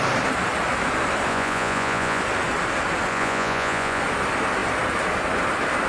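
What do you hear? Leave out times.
Heavy rain pouring steadily, with water running off a roof edge.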